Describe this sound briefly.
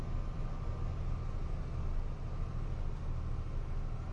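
Truck engine running steadily under load on a steep uphill climb, a continuous low drone with a deep, even hum.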